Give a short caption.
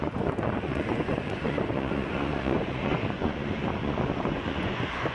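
Jet engine noise from a Boeing 737's CFM56 turbofans heard at a distance as the airliner rolls along the runway, mixed with wind buffeting the microphone.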